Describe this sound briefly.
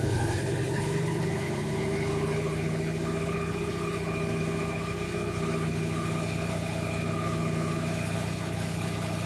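Turbocharged 5.3-litre V8 running steadily.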